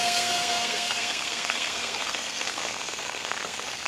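Steady rain falling on a wet road and brick pavement, an even hiss. A passing vehicle's engine whine fades away about a second in.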